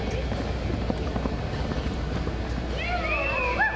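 Arena murmur with the soft hoofbeats of a loping horse on dirt. From about three seconds in, several spectators whistle, rising and falling, as the reining horse comes to its stop.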